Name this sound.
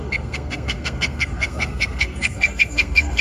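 animal call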